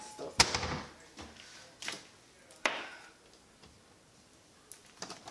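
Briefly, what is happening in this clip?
Small glass spice jars and their lids clinking and knocking on a glass-top stove in scattered sharp taps as the jars are being refilled with spices.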